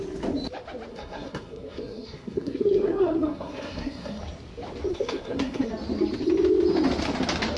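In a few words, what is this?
pigeon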